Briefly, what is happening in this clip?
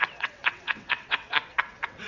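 A man laughing hard.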